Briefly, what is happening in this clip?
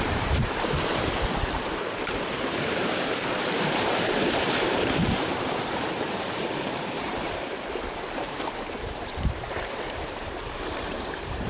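Small sea waves washing and swirling over low rocks at the water's edge, swelling and easing, with gusts of wind buffeting the microphone in low rumbles.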